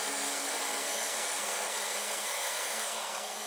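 Hair dryer blowing steadily, a constant rush of air with a faint motor hum, heating a vinyl decal on a football helmet shell so it sticks down.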